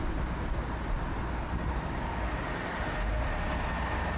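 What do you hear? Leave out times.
Road traffic: a steady low rumble of vehicles.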